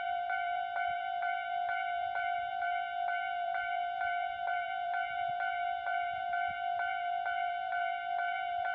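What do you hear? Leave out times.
Japanese level-crossing alarm bell ringing steadily in rapid repeated dings.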